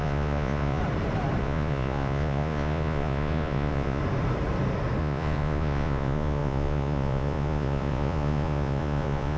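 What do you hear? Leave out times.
Steady rush of air around a glider in flight, with a low steady hum underneath.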